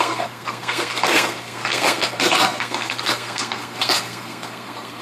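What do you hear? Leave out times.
Yellow paper mailer envelope being torn open by hand.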